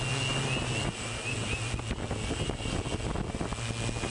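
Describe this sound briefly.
Multirotor drone's electric motors and propellers whirring, heard through its onboard camera: a high, wavering whine over a low hum, with wind buffeting the microphone.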